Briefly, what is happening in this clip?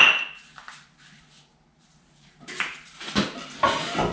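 Wooden blocks being knocked and set down on a concrete floor and against the steel frame of a disc harrow gang, wedged in to prop up the gang.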